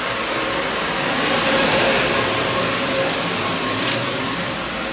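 Steady machine hum with a noisy rush and a faint held tone, swelling a little about two seconds in, with a light click about four seconds in.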